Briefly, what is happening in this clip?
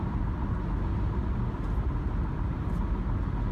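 Steady road noise inside a car's cabin at highway speed: tyres and engine as an even, low drone that doesn't change.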